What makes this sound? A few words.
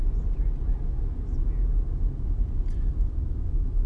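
car road noise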